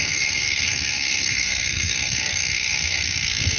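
Strummer HM-350 Boost rear freehub coasting, its six pawls ticking over the ratchet ring so fast that they blend into a steady, wasp-like buzz. A few louder knocks come near the end.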